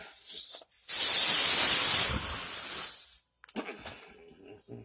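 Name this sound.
compressed air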